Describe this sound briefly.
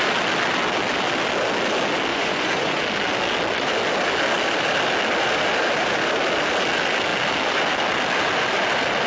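Loud, steady rush of freefall wind blasting across the camera's microphone during a skydive.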